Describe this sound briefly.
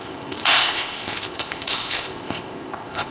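Hands kneading, stretching and squeezing sticky slime.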